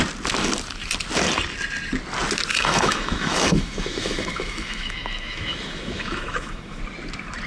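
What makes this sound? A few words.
kayak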